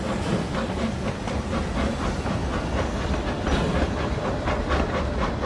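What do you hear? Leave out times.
Wood-burning 4-4-0 steam locomotives (the Eureka & Palisade leading) working hard.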